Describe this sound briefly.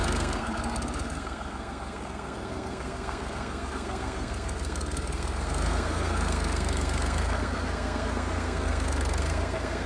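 New Holland 5500 tractor's 55 hp diesel engine running under the operator's throttle.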